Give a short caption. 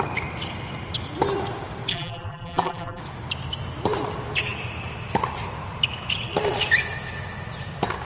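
Tennis ball on a hard court.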